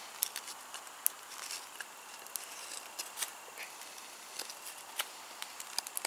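Hand carving tool cutting into a block of wood to start a bowl: faint, irregular sharp cuts and scrapes, coming quicker near the end.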